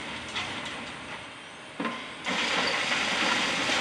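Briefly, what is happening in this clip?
Wrecking-ball demolition of a brick and concrete building: rubble clattering and crashing down.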